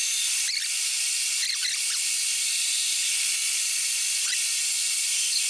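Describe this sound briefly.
Bimetal hole saw cutting into a metal disc spinning on a lathe: a steady, thin, high hiss with several short squeals.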